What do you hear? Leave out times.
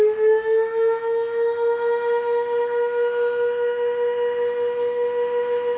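Sentry 16V1T-B mechanical outdoor warning siren sounding its attack signal.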